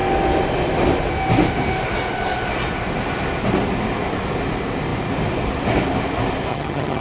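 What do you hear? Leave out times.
Tokyo Metro Tozai Line subway train running at speed, heard from inside the passenger car: a steady rumble of wheels on rail with regular faint clacks.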